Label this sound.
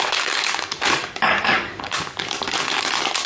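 plastic bag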